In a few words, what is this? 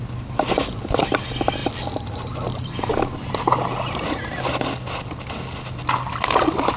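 trolling motor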